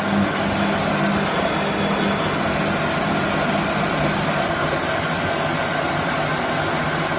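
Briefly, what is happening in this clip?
Samsung washing machine running on a heavy 60°C wash.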